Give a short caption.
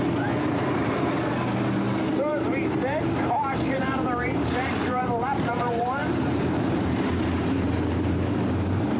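A field of IMCA Sport Mod dirt-track race cars running their V8 engines hard at racing speed as the pack passes. The engine noise is loud and continuous, with many engines layered and rising and falling in pitch as cars go by.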